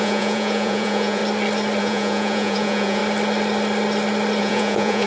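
Hot-air popcorn popper running, its fan motor giving a steady hum with a rush of blown air. A click about five seconds in, then the motor winds down.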